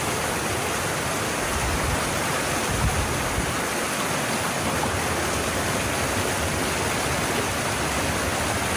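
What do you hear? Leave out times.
Water rushing steadily through a freshly breached beaver dam as the pond drains and cascades down a narrow channel.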